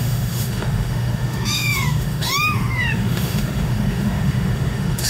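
An 18-day-old kitten mews three times, short high-pitched calls that rise and fall in pitch, about one and a half, two and a half and five seconds in, over a low steady hum.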